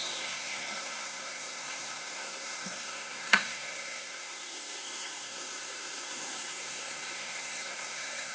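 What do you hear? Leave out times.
The 10 horsepower spindle of a MultiCam 3000 Series CNC router runs with a steady whine while the machine cuts a sample circle in the air.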